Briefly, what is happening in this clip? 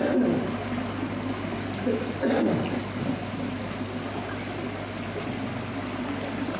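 Water from an artificial rock waterfall fountain trickling and splashing steadily into its small basin, over a faint low steady hum.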